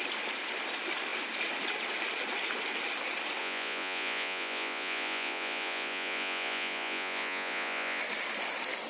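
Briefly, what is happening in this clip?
Steady rushing of a swollen, muddy river flowing past a rock, with no other sound standing out.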